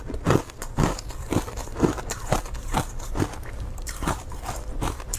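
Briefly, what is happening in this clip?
Close-miked biting and chewing of refrozen ice: a dense run of crisp crunches and crackles.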